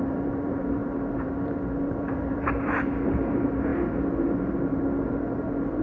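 A steady low hum, with a brief soft rustle and a few faint clicks about two and a half seconds in as pearl beads and nylon thread are handled.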